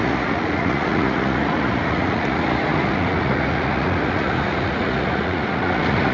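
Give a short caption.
A super heavy-duty lathe with 75-ton load capacity running, turning a large steel workpiece: a steady machine drone with a low hum and cutting noise.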